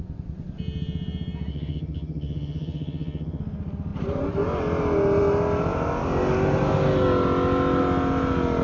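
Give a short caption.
Off-road 4x4 truck engine running hard.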